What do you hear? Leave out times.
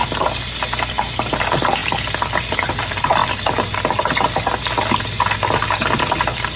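Cream cheese rangoons deep-frying in a pan of hot oil: steady bubbling and sizzling, thick with small crackles and pops.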